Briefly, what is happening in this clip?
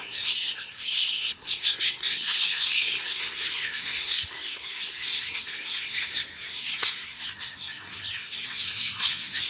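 Budgerigar chicks begging with a dense chatter of high cheeps while their mother feeds them.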